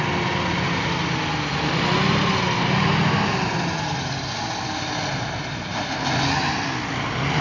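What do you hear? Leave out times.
Diesel engine of a garbage-laden dump truck revving up and falling back again and again as it strains to pull out of soft ground. The truck is stuck in the dump's soft soil and garbage.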